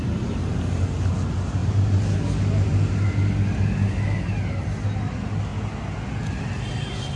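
Steady low electric-motor hum from a belt-driven pressure-washer pump running, easing slightly in level after the middle.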